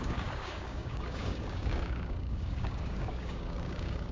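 Wind buffeting the microphone over water sloshing and splashing against the side of a small boat as a hooked shark moves at the surface.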